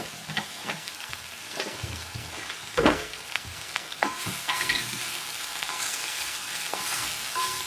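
Mushrooms and onions sizzling in an enamelled pot. A few sharp knocks come in the first half, the loudest about three seconds in. From about four seconds in, a wooden spoon stirs and scrapes through the pan, and the sizzle grows denser. The pan is hot enough that the spices are catching on the bottom, just short of burning.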